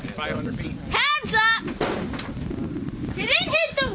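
Steady wind rumbling on the microphone, with people talking in the background twice.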